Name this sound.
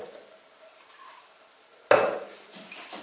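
mug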